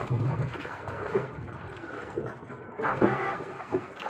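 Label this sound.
water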